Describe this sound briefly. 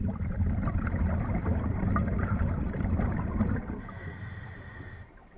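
A scuba diver breathing out through a regulator.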